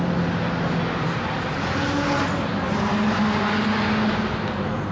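Car engines running nearby. One engine note holds steady, then a higher note swells and fades about midway, like a car passing.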